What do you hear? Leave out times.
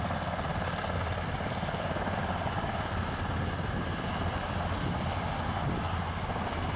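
Eurocopter AS532 Cougar helicopter hovering low, its main rotor beating steadily over the sound of its twin turbine engines, loud and even throughout.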